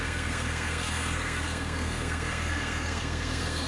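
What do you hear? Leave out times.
A steady, unchanging low engine-like drone at a railway platform, with a hiss of steam leaking around the cylinders of a standing steam locomotive.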